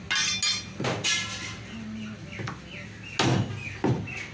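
Butcher's knife and cleaver knocking against a thick wooden chopping block as fresh beef is cut, a handful of separate knocks with the loudest about three and a half seconds in.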